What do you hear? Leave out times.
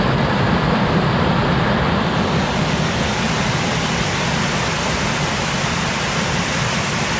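Small mountain waterfall rushing steadily.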